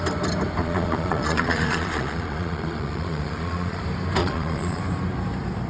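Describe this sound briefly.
Cat 312E tracked excavator's diesel engine running under load while the machine swings and works its boom, with hydraulic and track noise.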